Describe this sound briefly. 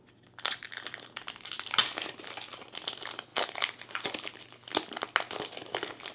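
Plastic trading-card booster pack wrapper being crinkled and torn open by hand.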